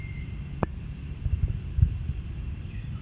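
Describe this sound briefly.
Steady, high-pitched drone of insects in the surrounding forest.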